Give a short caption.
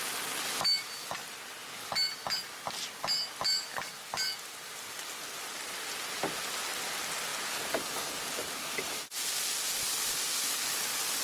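Ground beef and onions sizzling in a hot skillet on a gas camp stove, a steady hiss.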